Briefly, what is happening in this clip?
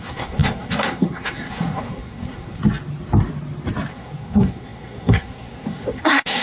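Light taps and knocks on a cardboard box as a cat paws at a toy poking out of a hole in it.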